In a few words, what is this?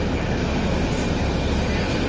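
bus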